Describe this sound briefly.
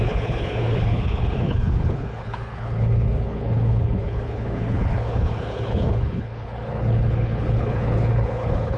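Heavy wrecker's diesel engine running steadily, with sharp metallic clanks of the snatch block, hook and chain being handled a few times.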